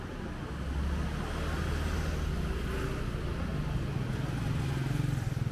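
A motor scooter's engine running close by, a steady low hum that starts about half a second in, rises in pitch about halfway through and grows louder, over the general noise of a busy street.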